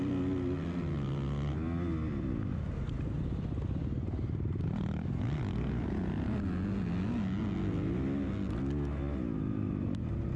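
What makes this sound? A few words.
dirt bike engine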